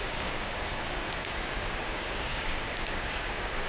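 A few faint computer mouse clicks, about two over a few seconds, over a low steady hiss.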